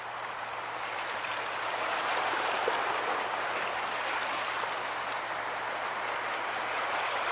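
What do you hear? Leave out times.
Rushing wash of water, the waves thrown up by fast-moving boats.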